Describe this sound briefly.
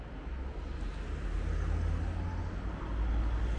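City street traffic.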